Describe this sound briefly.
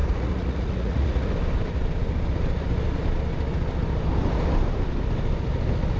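Harley-Davidson V-twin motorcycle riding steadily at road speed, a loud, even rumble with no let-up.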